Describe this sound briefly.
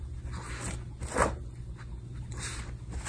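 A Shih Tzu tearing and shaking white paper with her mouth: a string of short, irregular rips.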